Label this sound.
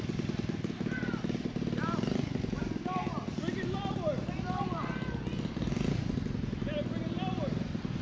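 small engine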